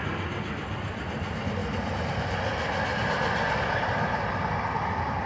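A train of passenger coaches rumbling across a railway bridge overhead, a steady low rumble.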